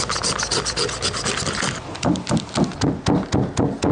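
A large knife shaving the skin off a whole tender jackfruit in rasping strokes that scrape along the fruit, about four a second, in the second half. They follow a faster, finer crackle of scraping in the first two seconds.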